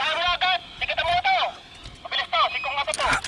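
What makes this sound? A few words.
shouting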